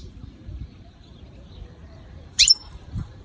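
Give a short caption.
Caged female European goldfinch calling.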